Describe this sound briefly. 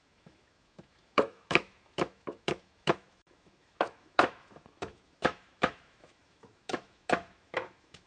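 A knife chopping on a wooden board.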